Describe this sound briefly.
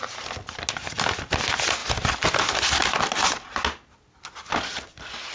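Brown kraft paper wrapping crumpled and rustled by hand.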